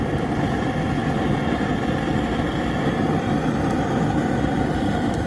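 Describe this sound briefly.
Handheld butane torch on a gas canister running steadily.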